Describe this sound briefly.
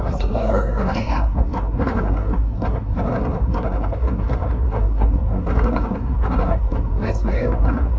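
Arrow Dynamics roller coaster train climbing its chain lift hill: a steady loud rumble with irregular rattling and clicking from the lift.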